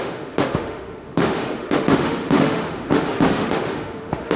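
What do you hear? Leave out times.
Rapid barrage of aerial firework shells bursting overhead.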